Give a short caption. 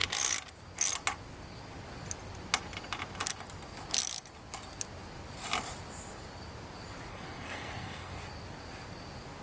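Irregular metallic clicks and scrapes from a clamp being worked with a hand tool and the aluminum telescoping tube of a DX Engineering 8040VA-1 vertical antenna being slid out of its lower section to lengthen it.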